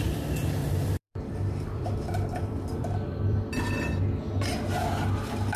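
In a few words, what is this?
spatula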